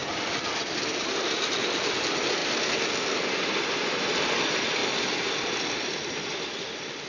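7¼-inch gauge miniature train rolling past on its track, a steady rolling clatter of wagon wheels on the rails that fades away near the end.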